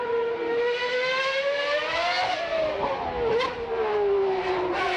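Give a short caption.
Formula 1 cars' 2.4-litre V8 engines running at high revs. The pitch repeatedly climbs and drops as the cars accelerate and slow around the circuit.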